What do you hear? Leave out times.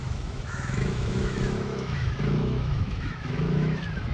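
Crows cawing again and again over a low background rumble.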